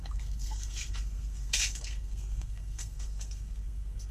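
A walleye is pulled up out of an ice-fishing hole with a splash of water, then gives several sharp wet slaps on the ice, the loudest a little under two seconds in and at the end. A steady low hum runs underneath.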